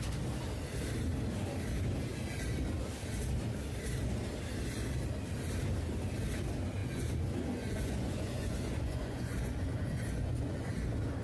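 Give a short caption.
Double-stack container freight train passing close at speed: a steady, loud rumble of steel wheels on rail, with repeated clicks as the wheels run over the rail joints.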